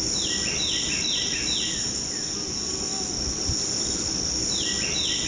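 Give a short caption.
Woodland insects buzzing in a high, steady drone that changes abruptly at several cuts.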